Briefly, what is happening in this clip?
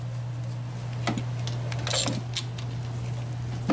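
A few light metallic clicks and clinks as the brake-line bracket bolt is started by hand and a tool is put to it. There are two single clicks.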